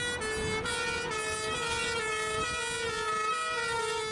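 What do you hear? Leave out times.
Fire engine sirens on two Scania fire appliances turning out together, overlapping two-tone sirens stepping between a high and a low pitch.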